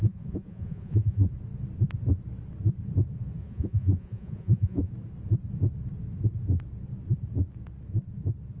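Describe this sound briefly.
Film soundtrack.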